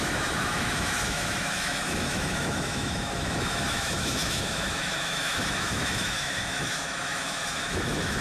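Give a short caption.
Medical rescue helicopter sitting on the ground with its main rotor turning, its turbine engines running: a steady high whine over a loud rushing rotor noise and an uneven low rumble.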